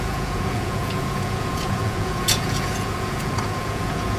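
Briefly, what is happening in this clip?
A few light clicks and knocks from a motherboard with a tower CPU cooler on it being handled and turned, over a steady low hum.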